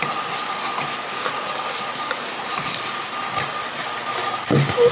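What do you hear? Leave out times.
Small hand screwdriver turning out screws from the traveling wave tube's metal housing: mostly quiet, with a few small metallic clicks and scrapes.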